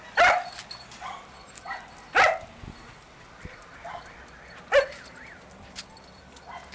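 Dog barking: a few sharp single barks, three loud ones roughly two seconds apart.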